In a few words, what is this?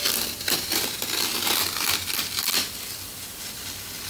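plastic packaging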